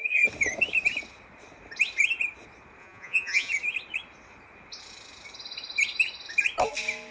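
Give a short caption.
Wild birds chirping and calling in the forest canopy, over and over.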